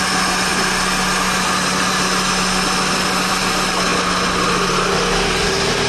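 2000 Honda City engine idling steadily, heard close to its open throttle body with the air intake off. The engine is running with its idle air control valve (IACV) blocked off.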